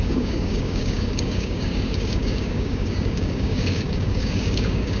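Boat engine idling: a steady low rumble, with a few faint clicks over it.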